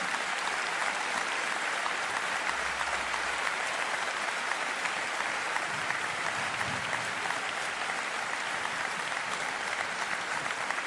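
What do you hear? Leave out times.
Large concert-hall audience applauding steadily after an orchestral performance ends.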